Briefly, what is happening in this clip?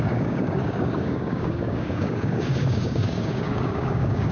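Off-road jeep driving over a rough gravel track.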